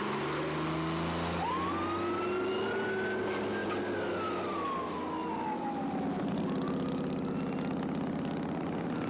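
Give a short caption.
Fire engine pulling away, its engine revving up through the gears over the hiss of tyres on a wet road.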